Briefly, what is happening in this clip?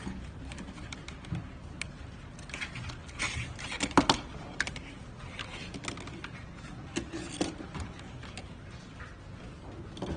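Irregular small clicks, taps and rustles as the plastic frame and wires of a Holy Stone U818 drone are handled.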